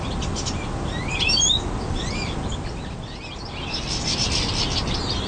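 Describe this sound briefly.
Small finches chirping and calling in an aviary.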